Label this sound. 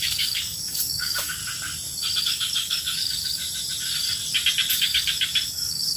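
insects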